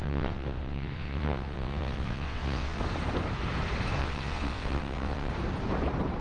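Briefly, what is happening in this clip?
Heavy wind buffeting the microphone throughout.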